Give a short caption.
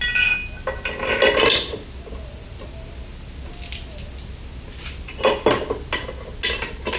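Stainless steel bolts, washers and a metal mounting bracket clinking and clattering as they are handled and fitted, in scattered bursts.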